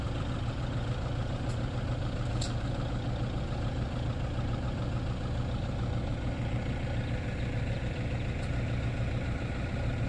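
A vehicle engine idling steadily with an even low hum.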